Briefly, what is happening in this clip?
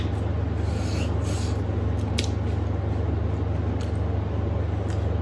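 Close-up eating sounds: fingers mixing rice and curry on a metal plate, chewing, and a few light clicks, over a steady low hum.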